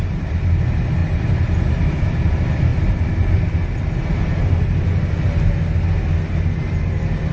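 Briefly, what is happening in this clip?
Scania K230UB single-deck bus under way, heard from inside the passenger saloon: its five-cylinder diesel engine and running noise make a steady low drone. Faint tones in it slide up and down as the speed changes, and there is one brief rattle late on.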